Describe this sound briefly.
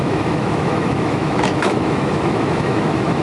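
Steady cabin noise of a Boeing 747-400 on final approach, the engines and airflow heard from a window seat beside the wing.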